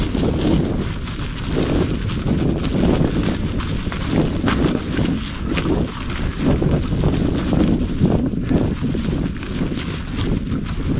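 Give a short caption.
Bicycle tyres rolling over dry fallen leaves on a dirt trail, a continuous fine crackle, with wind buffeting the microphone in low, uneven surges.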